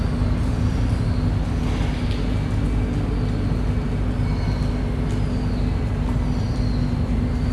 Shed 10, Princes Wharf, Auckland, New Zealand, Warehouse, Pier, Waterfront, AUT
New Zealand, 28 September 2010, 14:00